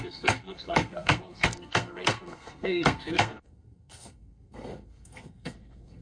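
Hammer blows on timber: about ten sharp, ringing strikes at roughly three a second, stopping about three seconds in, followed by a few faint knocks.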